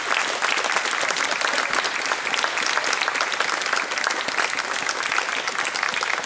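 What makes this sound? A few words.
applause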